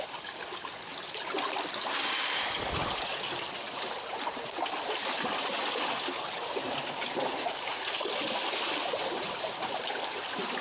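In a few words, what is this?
water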